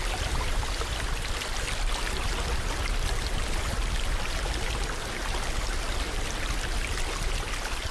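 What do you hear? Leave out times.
Steady rushing water, with a deep low rumble beneath it.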